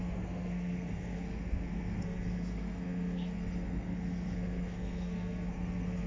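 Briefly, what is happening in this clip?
A steady low machine hum that holds one pitch throughout.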